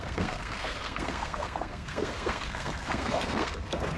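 Water splashing and sloshing around a person wading in shallow water while hauling a wet gill net in by hand, with many small irregular splashes.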